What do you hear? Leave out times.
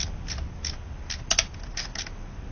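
Socket ratchet clicking in several bursts of quick clicks as bolts on an engine block are turned, with sharp metallic clinks of tools between the bursts.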